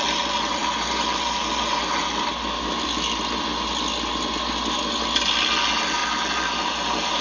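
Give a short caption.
Bench belt sander running with a coarse belt, grinding the domed steel striking face of a Craftsman 18 oz adjustable claw hammer flat: a steady motor whine under the hiss of abrasive on steel.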